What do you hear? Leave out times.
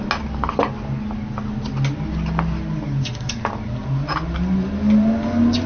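Ceramic tile pieces being handled on a table: sharp clicks and light knocks as the tile edges meet and are set down, with tape pulled and pressed onto the corners.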